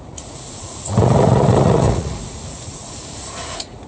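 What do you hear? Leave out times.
Airbrush spraying paint, a steady airy hiss that stops briefly a few times. Over it.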